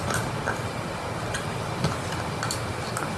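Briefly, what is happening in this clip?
Poodle gnawing a Korean beef (hanwoo) bone.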